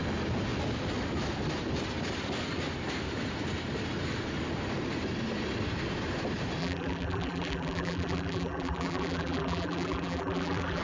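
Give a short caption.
Steady loud rumble of a freight train's tank cars rolling past close by, their steel wheels clattering over the rail joints.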